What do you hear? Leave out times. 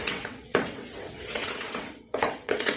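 A bare hand mixing dry ingredients (flour with baking powder) in a large plastic bowl: irregular scratchy rubbing and scraping strokes, with short pauses between them.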